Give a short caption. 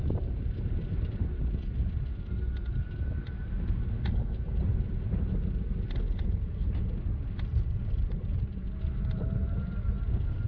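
Wind buffeting the microphone over the steady rumble of a scooter rolling on asphalt, with a faint high whine that comes and goes.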